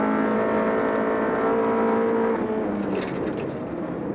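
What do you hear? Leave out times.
Volvo 242 rally car's engine running hard at high revs, heard inside the car.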